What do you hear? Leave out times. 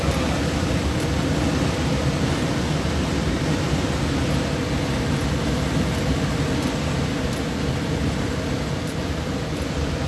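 Steady engine drone and road noise inside a moving vehicle's cab, cruising at a constant speed on an open road.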